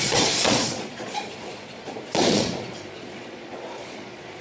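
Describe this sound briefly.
Punches landing on a hanging heavy bag: sharp thuds in quick combinations of two to four hits, with short pauses between the flurries.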